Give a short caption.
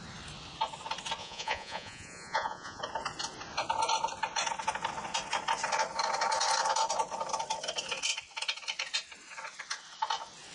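Short, irregular runs of small ratcheting clicks and light metal clinks from hand work on the front of a riding lawn mower, most likely a ratchet or fastener being worked.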